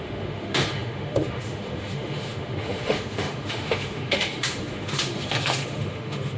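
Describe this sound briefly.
Cups, a lid and a shaker handled on a steel counter.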